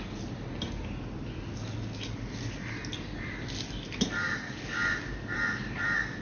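Fingers mixing rice with fish curry on a steel plate: soft squishing and light fingertip clicks against the metal, with one sharper tap about three and a half seconds in. Near the end a bird calls four times, about half a second apart.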